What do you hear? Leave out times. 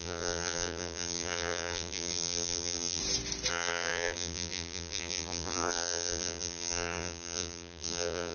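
Lemon pepper shaken from a shaker jar onto fish fillets on aluminium foil: a dry, hissing rattle of granules in repeated spells of shaking.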